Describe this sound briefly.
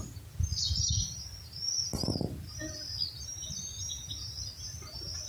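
Small birds chirping faintly and repeatedly, many short high chirps.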